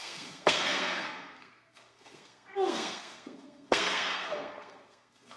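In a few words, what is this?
barbell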